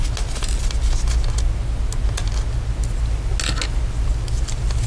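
A few small, scattered clicks and taps of a screwdriver on the screws and plastic cooling fan inside an opened laptop, over a steady low hum.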